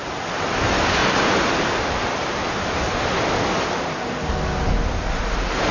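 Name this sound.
ocean waves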